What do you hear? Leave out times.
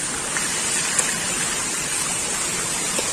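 A crowd of Nile tilapia thrashing at the surface of a farm pond while feeding, giving a steady, dense splashing of water with a few louder splashes.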